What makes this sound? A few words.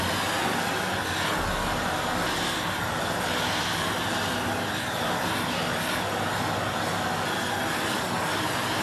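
machinery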